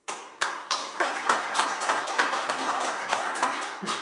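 Congregation applauding: many hands clapping at once, starting about a quarter second in and tapering off near the end.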